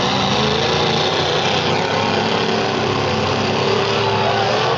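Several demolition derby cars' engines running at once, a steady din with pitches that rise and fall as they rev.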